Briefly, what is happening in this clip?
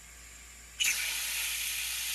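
Aerosol carburetor cleaner sprayed through its thin extension tube into the jet passages of a small-engine carburetor to clean them out. A short hiss comes first.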